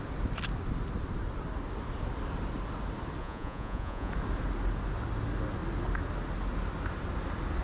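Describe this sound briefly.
City street traffic: a steady wash of passing cars with a strong low rumble.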